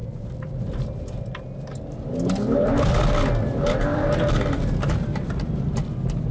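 BMW 135i's turbocharged straight-six running under load. It accelerates from about two seconds in, its pitch rising, then carries on at a high, steady level.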